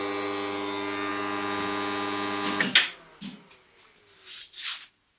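Mains transformers of a bench power supply humming steadily, switched off with a sharp click about two and a half seconds in. After the click a cooling fan's whine falls in pitch as it spins down, with a couple of brief rustles and a low thump near the end.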